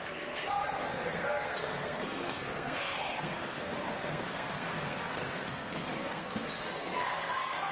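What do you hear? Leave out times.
Basketball game sound in a gymnasium: a steady mix of crowd and player voices, with the ball bouncing on the hardwood court.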